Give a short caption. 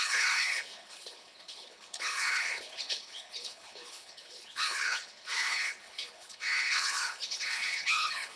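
Crows cawing.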